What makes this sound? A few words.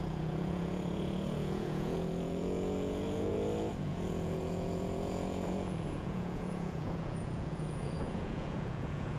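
motorcycle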